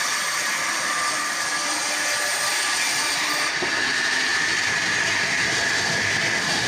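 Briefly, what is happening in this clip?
Large carpenter's band saw running and ripping a log lengthwise into boards: a steady, loud hissing cutting noise whose character shifts a few times as the cut goes on.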